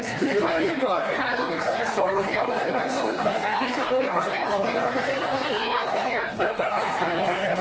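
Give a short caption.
Many people talking over one another in a crowded room: steady party chatter, with no single voice standing out.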